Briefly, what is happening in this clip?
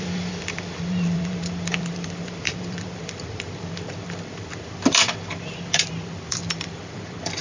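Small metal parts of a cordless drill driver's clutch and gear assembly clicking and clinking as they are handled and fitted, in scattered, irregular sharp clicks.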